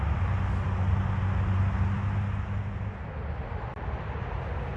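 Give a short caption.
A business jet on final approach.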